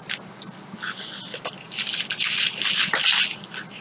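Close-up crunching as a person bites into a crisp, broken-up crepe snack, the crunches loudest between about two and three and a half seconds in.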